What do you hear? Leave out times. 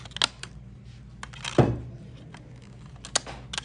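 Handling of a fold-out DVD box set: a string of plastic clicks and taps and paper rustles from the disc trays and booklet.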